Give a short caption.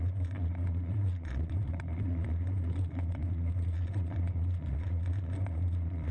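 Loud, steady low rumble of a bicycle rolling along an asphalt path, picked up as vibration through a seat-post-mounted GoPro Hero 2 camera.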